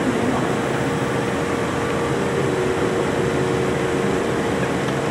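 Steady machine hum and hiss with a faint constant tone, like the air handling of an enclosed animal house.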